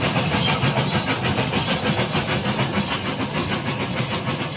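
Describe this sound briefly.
Toy train running on plastic track.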